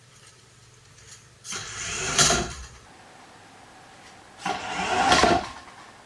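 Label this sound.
robotic trash can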